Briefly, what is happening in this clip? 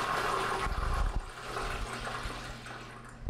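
Toilet flushing.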